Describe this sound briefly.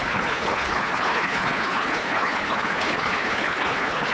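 Audience applauding steadily.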